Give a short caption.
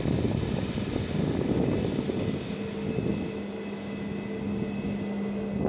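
Airbus A320neo's CFM LEAP-1A turbofan engines running at taxi power: a steady hum with held engine tones and faint high fan whine.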